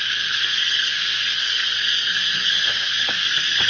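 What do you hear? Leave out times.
A continuous steady shrill chorus of insects.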